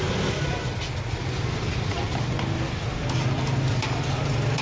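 Busy street ambience with a steady low engine hum. A few sharp clicks, the clearest near the end, come from a plastic plate knocking and scraping against a steel rice pot as pulao is scooped and served.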